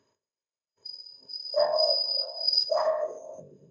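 A faint high-pitched whine lasting about two and a half seconds, with two short lower cries under it: a dog whimpering.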